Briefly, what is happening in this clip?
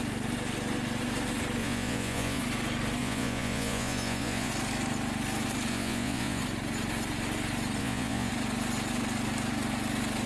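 Wheel Horse 310-8 garden tractor's Kohler single-cylinder engine running steadily under load as the tractor pushes heavy wet snow with its front plow blade.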